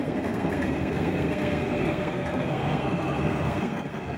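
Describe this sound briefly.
3ES5K 'Ermak' three-section electric freight locomotive approaching and passing with a loaded freight train.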